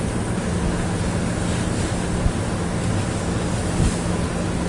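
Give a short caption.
CNC plasma cutter's torch cutting steel plate: a loud, steady hiss of the arc and gas jet, with a steady low hum underneath and a few faint crackles.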